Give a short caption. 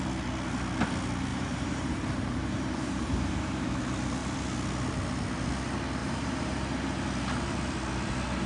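Diesel engines of a JCB 3DX backhoe loader and a tracked excavator running steadily under digging load, with a few sharp knocks.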